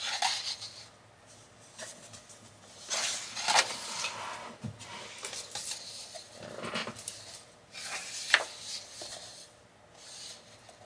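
Paper pages of a softcover colouring book being turned and pressed flat by hand: a papery swish and rub several times, each lasting about a second.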